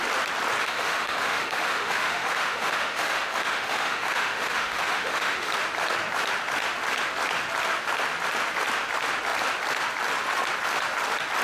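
Large crowd applauding, the claps falling into unison at a steady beat of about three a second over a hiss of general applause.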